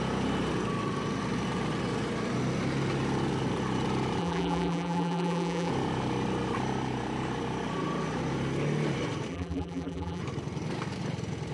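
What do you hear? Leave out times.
Honda Big Red three-wheeler's single-cylinder four-stroke engine running under way, heard from the rider's seat.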